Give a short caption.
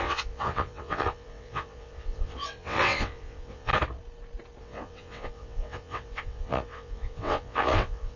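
Dishes and utensils clinking and knocking, many sharp strikes in quick succession, as they are handled at a plastic dish rack.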